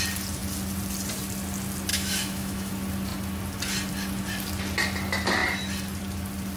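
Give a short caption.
Fish fillet pieces sizzling in oil on a flat tawa griddle. A metal spatula scrapes under them to lift them off the pan several times, over a steady low hum.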